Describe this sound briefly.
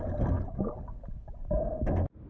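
Gurgling water around a submerged camera, with many sharp knocks and bumps.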